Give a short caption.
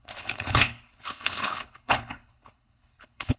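A Starseed Oracle card deck being shuffled by hand.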